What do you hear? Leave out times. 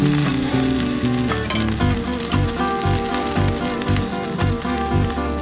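Chicken sizzling on a wire grill rack over hot charcoal, with a steady hiss. Metal tongs click sharply against the rack and the meat several times.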